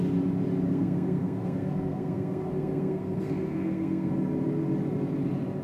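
A steady low drone of several held tones, with a faint hiss swelling briefly near the start and again about halfway through.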